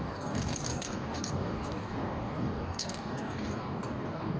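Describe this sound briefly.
A cat's small red toy ball jingling in short bursts as the cat paws and bites at it on stone paving. There are six or seven bursts of clicks, each with a high ringing after it.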